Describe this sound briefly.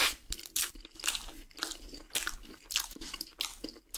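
Close-miked eating of cream puffs: crisp, crackly choux shells crunching under bites, with chewing in between and a few louder bites standing out.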